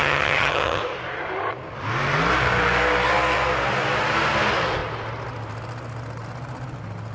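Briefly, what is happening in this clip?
A pair of open-wheel drag cars launching at full throttle.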